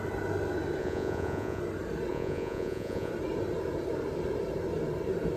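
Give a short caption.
Handheld hair dryer running steadily on the head, with a continuous loud rushing of blown air.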